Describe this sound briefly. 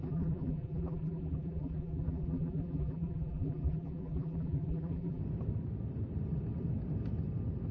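Cabin noise of an ATR 72-600 turboprop airliner on final approach: a steady low drone from its twin Pratt & Whitney PW127 engines and propellers.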